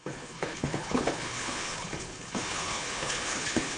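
Urea granules pouring from a plastic bag into a bucket of liquid soap solution, a steady hiss that gets louder about two and a half seconds in, while a thin metal rod stirs and clicks against the plastic bucket a few times.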